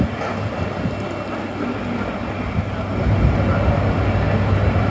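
City route bus's diesel engine idling at the stop: a steady low hum with a faint whine above it, growing somewhat louder about three seconds in.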